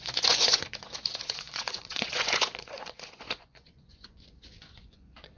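Plastic wrapper of a baseball card pack being torn open and crinkled: a dense crackle for about four seconds that then dies down to faint rustling.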